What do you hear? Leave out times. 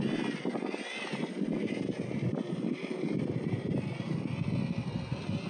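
Wind buffeting the microphone with a deep rumble over the whine of an MN-99S 1/12 RC crawler's small 260 electric motor and gearbox as it crawls over rock.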